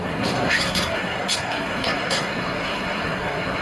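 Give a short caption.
Steel tie-down chains and chain load binders clinking and clanking in short irregular clicks as they are hooked on and tensioned to lash a tram down on a trailer, over a steady mechanical hum.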